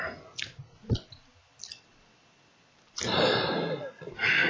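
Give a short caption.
A few faint, short clicks through a headset microphone.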